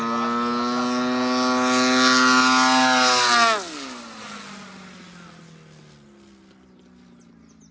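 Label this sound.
model airplane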